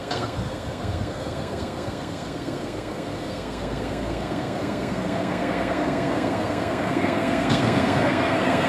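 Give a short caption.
A lone electric locomotive running light on the main line.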